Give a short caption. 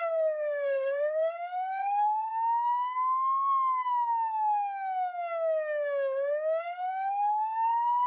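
Speaker test signal.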